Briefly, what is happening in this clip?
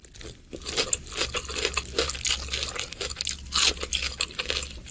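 Close-miked ASMR eating sounds of spicy Indonesian food eaten by hand: wet chewing with frequent sharp crunches of raw vegetables such as cucumber, and fingers scraping through the food. The crunches come irregularly.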